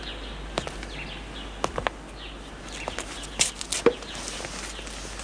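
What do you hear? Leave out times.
Small birds chirping over a steady background hiss.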